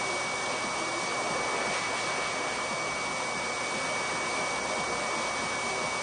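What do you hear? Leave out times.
Corded electric dog-grooming clippers running steadily, a continuous motor whir with a steady high whine, while trimming a Yorkie's coat.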